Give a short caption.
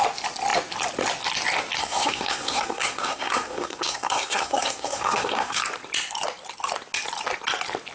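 Close-miked eating of a kielbasa sausage: repeated biting and chewing with a dense run of wet smacking and clicking mouth sounds.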